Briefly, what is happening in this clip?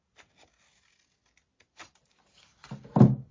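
Craft scissors snipping small triangular notches out of scored white paper: faint crisp cuts.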